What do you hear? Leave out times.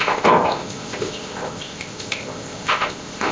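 Hands massaging a woman's neck and the back of her head: irregular soft rubbing and rustling of skin and hair with small clicks.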